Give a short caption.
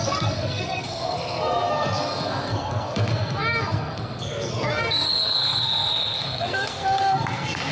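Basketball game in a large echoing gym: a ball bouncing on the hardwood court, shoes squeaking, and players' and spectators' voices.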